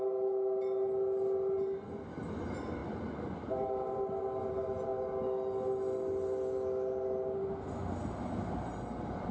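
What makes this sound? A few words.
train horn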